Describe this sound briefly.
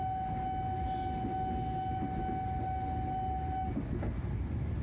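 A level-crossing warning signal sounding one steady high tone over the low rumble of a passing electric commuter train.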